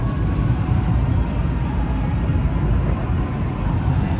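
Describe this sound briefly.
Wind buffeting a phone's microphone: a steady low rumble that flickers continually.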